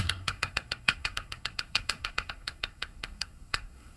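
Rapid light tapping: a quick, even run of sharp clicks, about seven a second, that stops shortly before the end.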